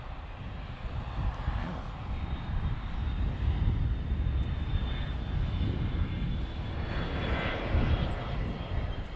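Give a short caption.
Boeing 747's four turbofan engines running at high power as the jet rolls along the runway.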